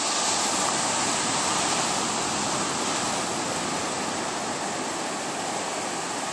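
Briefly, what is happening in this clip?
Ocean surf breaking and washing up a sandy beach.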